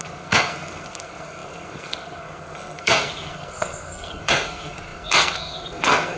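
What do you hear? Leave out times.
Axe chopping the dead branches off a fallen conifer trunk.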